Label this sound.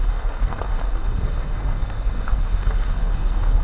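wind noise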